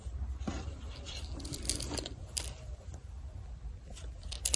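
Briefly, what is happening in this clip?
Scratchy rustling of plush soft toys being handled and rubbed close to the microphone, over a low steady rumble.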